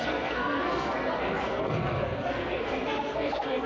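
Many students' voices chattering and overlapping, echoing in a large gymnasium, with a short thump about two seconds in.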